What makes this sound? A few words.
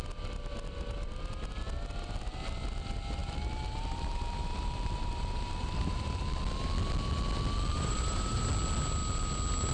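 model airplane motor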